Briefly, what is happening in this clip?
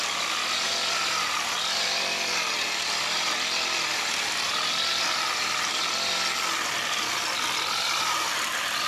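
Brush cutter's small engine running at high speed while its spinning nylon-line head cuts tall grass.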